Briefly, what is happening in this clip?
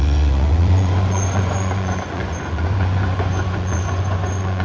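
Caterpillar D6R XL bulldozer's diesel engine running steadily under load while the dozer pushes soil.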